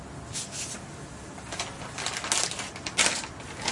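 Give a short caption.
Plastic bag crinkling and paper rustling as a tool is unwrapped by hand: irregular crackles.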